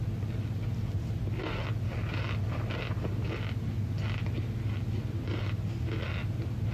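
Chewing crunchy chunks of cornstarch: a series of short crisp crunches, roughly two a second, over a steady low hum.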